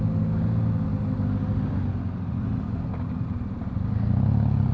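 Motorcycle engines running at low revs while moving slowly in a queue, the revs rising and easing off twice.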